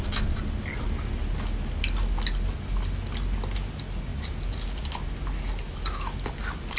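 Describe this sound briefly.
A person nibbling the chocolate coating off a Kit Kat wafer finger and chewing, faint, with scattered small crisp clicks from the bites.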